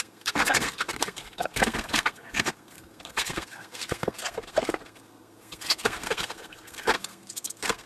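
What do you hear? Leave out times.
Pencil scratching marking lines on wood against a metal square, among scattered clicks and knocks of the wood and square being handled.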